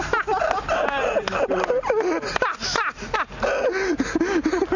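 Indistinct chatter of several people talking over one another.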